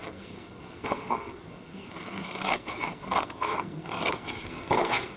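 Small paper snips cutting along crease lines in a sheet of patterned paper: a series of faint, short snips, unevenly spaced.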